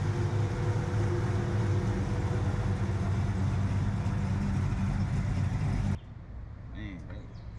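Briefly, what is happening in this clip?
The LSX 454 V8 of a 1972 Oldsmobile 442 Cutlass running.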